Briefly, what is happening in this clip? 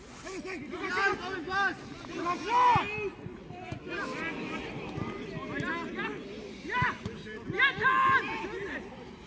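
Voices shouting and calling around a football pitch, with chatter in between and several loud shouts.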